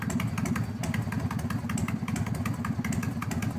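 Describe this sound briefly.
Harley-Davidson Fat Boy's 1340 cc Evolution V-twin, fitted with Screaming Eagle heads and exhaust, idling.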